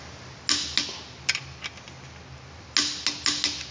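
Click-type torque wrench tightening the connecting-rod cap bolts of a Chevrolet 409 V8: a sharp click about two-thirds of a second in and another just after, then a quick run of four clicks near the end, each click the wrench signalling that a bolt has reached its torque spec.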